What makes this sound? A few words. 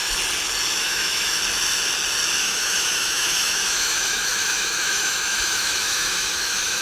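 bale wrapper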